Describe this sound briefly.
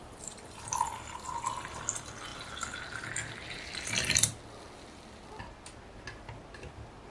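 Water poured into a brass cezve over ground date seed powder, its pitch rising as the pot fills.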